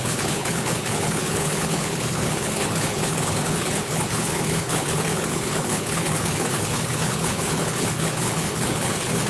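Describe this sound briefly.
Pulling truck's new racing engine running loud and steady at idle.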